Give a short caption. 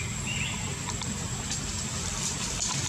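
Tropical forest ambience: a steady high insect whine over a low rumble.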